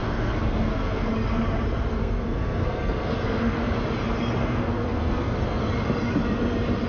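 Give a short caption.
Autorack freight cars rolling past close by, a loud steady rumble of steel wheels on rail with a few faint drawn-out tones over it.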